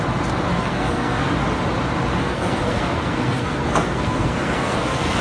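Steady low rumble of ambient noise on a railway station platform, with no distinct event standing out.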